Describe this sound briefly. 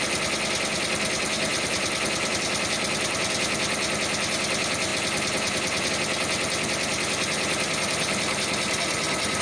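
Brother PR1050X ten-needle embroidery machine starting a design.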